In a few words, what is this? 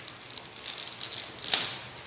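plastic bag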